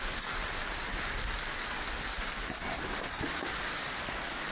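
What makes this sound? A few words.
elephant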